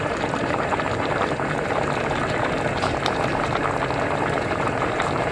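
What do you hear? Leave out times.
A pot of champorado (chocolate rice porridge) boiling: steady bubbling with many small pops.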